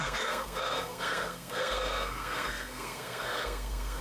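A man's short voiced cry falling in pitch, then heavy, ragged gasping breaths, one after another.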